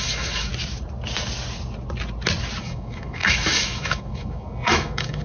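Tarot cards being handled and shuffled: three short spells of soft papery rustling, with a few sharp taps.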